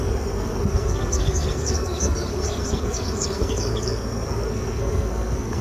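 Honeybees buzzing in a steady drone around the beekeeper, the colony stirred up and defensive after stinging. A songbird's rapid run of short chirps comes in about a second in and lasts about three seconds, over a thin steady high whine.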